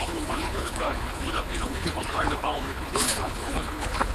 cologne, scheibenstreet, horse race track, parking area, flee market
flee market in the early afternoon - talks and sounds while packing
soundmap nrw: social ambiences/ listen to the people in & outdoor topographic field recordings
19 August 2009, ~14:00